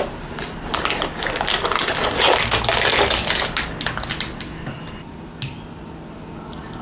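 Cardboard and packaging rustling and crinkling as a LEGO advent calendar door is opened and its contents taken out, then a sharp click and a few faint small plastic clicks as the minifigure pieces are handled.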